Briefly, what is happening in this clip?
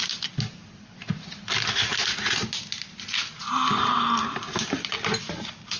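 Plastic chocolate-bar wrappers and packets crinkling and tapping as they are handled in a cardboard gift box, with many quick clicks and rustles.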